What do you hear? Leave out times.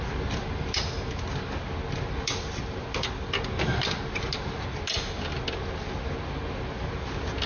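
Scattered sharp metallic clicks and clinks, a few much louder than the rest, of hand tools and parts on the open cylinder head of a Ram 1500's 4.7 L V8 as the valvetrain is worked on to replace the lifters. A faint steady hum sits beneath.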